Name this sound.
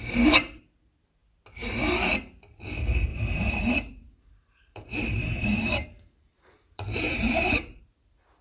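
file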